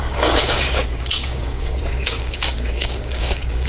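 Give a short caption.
Close-miked chewing and biting of braised pork rib meat, with many short wet mouth clicks and a few longer sucking noises, over a steady low hum.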